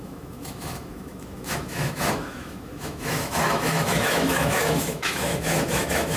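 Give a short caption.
Japanese ryoba double-edged hand saw cutting through a small wooden board on its fine crosscut teeth, in quick back-and-forth strokes.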